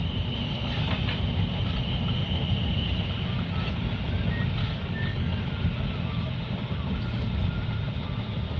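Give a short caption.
Steady low rumble of a moving road vehicle.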